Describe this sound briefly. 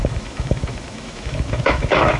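Hands handling packaged strands of beads: small clicks and rattles of the beads and card-backed packaging.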